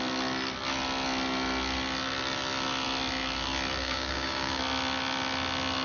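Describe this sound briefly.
Thickness planer running loud and steady as its cutterhead planes a deodar-wood and clear-epoxy tabletop board. The motor's pitch sags and recovers several times as the cutter takes load.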